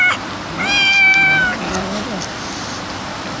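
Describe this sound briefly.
A kitten meowing.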